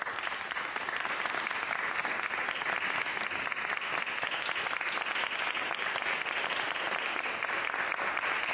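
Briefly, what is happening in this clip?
Audience applauding after a moment of quiet.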